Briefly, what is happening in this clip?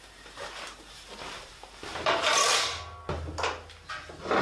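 Handling clatter from a combination jointer-planer being reset: a string of irregular metal clunks, knocks and rattles as its hinged jointer table and chip hood are swung up and set for thickness planing. The machine itself is not running.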